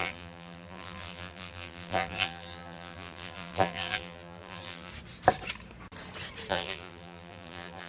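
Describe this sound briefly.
Large kitchen knife slicing raw beef on a wooden chopping board, the blade knocking sharply against the board at irregular intervals. Birds chirp in the background.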